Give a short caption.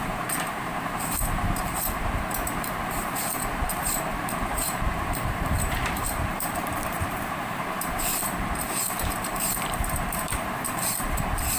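Irregular light clinking and rattling, over a steady low hum.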